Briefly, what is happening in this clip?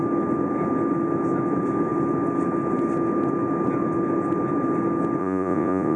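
Cabin noise of an Airbus A320 airliner on descent: a steady rush of air and jet engine with a constant whine.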